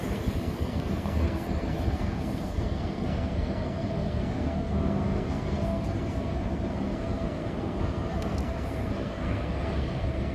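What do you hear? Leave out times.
Freight train of grain hopper cars passing at a distance, with the steady low rumble of its diesel locomotives and rolling wheels.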